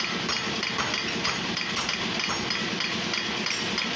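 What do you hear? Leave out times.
Metal lathe running, spinning a spoked motorcycle wheel mounted in its chuck: a steady mechanical drone with a fast, even ticking rattle on top, as when a rim is being trued.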